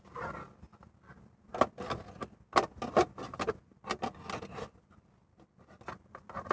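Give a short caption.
Plastic trim and parts of a car's center console being handled and pushed into place.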